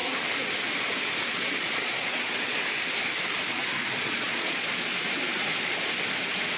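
Steady rush of flowing water, an even hiss that holds constant throughout.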